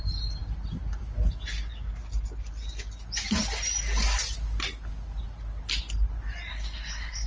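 A heavy fishing magnet on a rope lands in the canal with one sharp splash about three and a half seconds in, followed by a brief wash of water.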